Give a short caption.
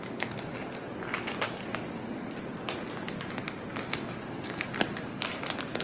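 Plastic zip-top bag, packed with damp moss and wrapped around a plant stem, crinkling in short, irregular rustles and crackles as it is handled and pressed closed with tape.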